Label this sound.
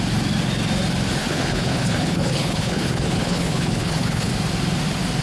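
engine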